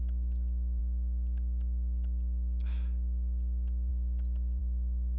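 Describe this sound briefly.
Steady electrical mains hum with many overtones, over faint scattered small clicks.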